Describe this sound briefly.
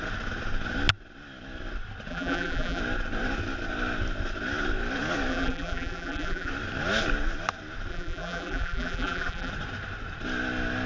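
Enduro motorcycle engine ridden hard along a rough dirt trail, revving up and down continuously as the throttle opens and closes, heard close from a camera mounted on the bike. A few sharp knocks cut in along the way.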